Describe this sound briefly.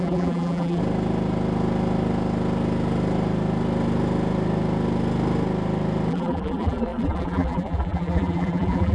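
Kohler Command single-cylinder engine on a Craftsman riding mower running steadily, free to turn now that the wrongly fitted deck belt that had locked it is off the pulley.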